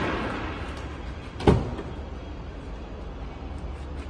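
A single solid car-door thunk about one and a half seconds in, over the steady low hum of a parking garage.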